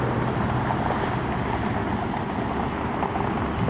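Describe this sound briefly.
Qantas Airbus A380's four Rolls-Royce Trent 900 turbofans running steadily at taxi power as the jet rolls along the taxiway, a continuous jet noise with a faint steady hum.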